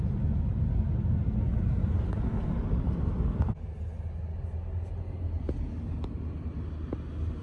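Road and engine rumble heard inside a moving car's cabin, steady and low. About three and a half seconds in it cuts abruptly to a quieter, steady low hum.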